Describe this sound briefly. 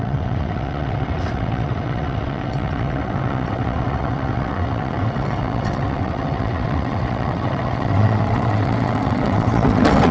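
Side-loading garbage truck's diesel engine idling steadily.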